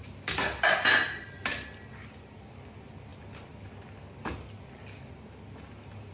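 Cooking pot and its metal lid clattering, a quick cluster of sharp clinks and knocks about half a second in, then a single click a few seconds later over a low steady hum.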